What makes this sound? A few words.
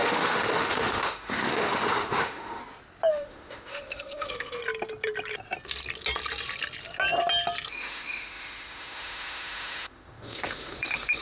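kitchen sounds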